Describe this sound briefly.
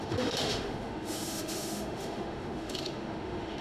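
Aerosol can of copper weld-through primer being sprayed in many short, irregular hissing bursts over a steady low hum.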